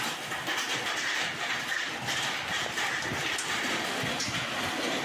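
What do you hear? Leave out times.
Hail and heavy rain pelting down: a dense, steady clatter of many small hailstones striking the ground and surfaces.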